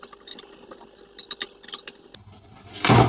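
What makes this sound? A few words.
cordless drill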